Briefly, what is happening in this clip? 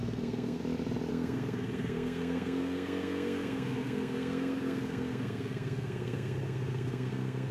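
Bored-up 160cc Yamaha Vega ZR single-cylinder four-stroke engine running at a steady idle through a prototype silent-type aftermarket exhaust.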